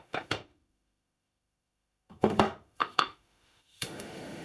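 A few short wooden knocks, then a cluster of louder knocks as a wooden piece is set down on a firebrick. About three-quarters of the way through, a handheld butane torch clicks alight and burns with a steady hiss.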